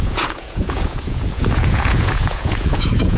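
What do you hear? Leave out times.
Wind buffeting the microphone over crunching footsteps in snow, with a few sharp scraping clicks.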